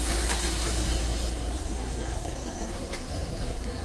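Randen tram standing at a station, heard from the driver's cab: a steady low hum with a hiss of air that starts suddenly, and a thin whistle gliding slowly down in pitch. A couple of faint clicks fall in between.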